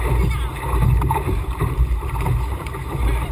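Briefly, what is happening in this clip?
Wind buffeting the microphone of an action camera on a Laser 2000 sailing dinghy under way in a fresh breeze, a gusting low rumble, with water splashing along the hull and a few small knocks.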